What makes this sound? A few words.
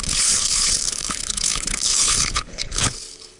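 fishing reel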